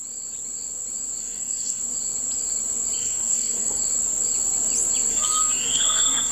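Forest-edge ambience fading in: a steady, high insect drone with a faint repeating pulse. Bird calls join about five and a half seconds in, first a rising whistle and then a fast run of short repeated notes.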